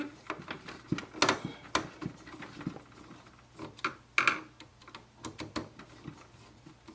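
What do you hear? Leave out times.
Screwdriver backing out the small screws that hold the printhead of an Epson WorkForce WF-2850 inkjet printer: irregular light clicks and scrapes of the driver in the screw heads and against the plastic carriage, with a few louder clicks spread through.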